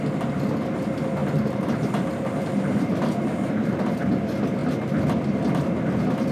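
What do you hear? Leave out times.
Tokyo Monorail train running, heard inside the passenger car: a steady rumble from its rubber tyres on the concrete guideway beam, with a faint steady whine and a few light clicks.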